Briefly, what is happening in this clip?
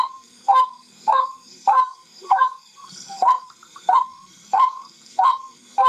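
Barred rail (tikling) calling.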